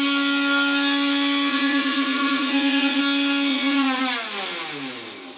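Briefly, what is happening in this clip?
Electric mixer grinder with a steel jar, its motor running at a steady high pitch.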